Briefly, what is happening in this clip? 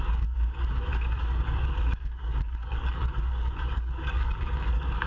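Steady wind buffeting on a bike-mounted GoPro Hero 3 Black's microphone while cycling, a deep, constant rumble mixed with road and tyre noise.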